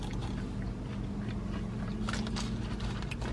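A person chewing and biting food, with scattered small crunching clicks, over a steady low hum inside a car.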